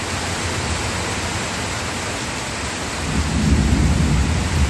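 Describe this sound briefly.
Steady rain with thunder.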